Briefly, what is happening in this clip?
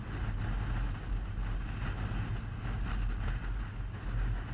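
A Mercedes-Benz W126 on the move: steady, loud driving noise of engine, tyres and wind, heaviest in the low end with a hiss above it.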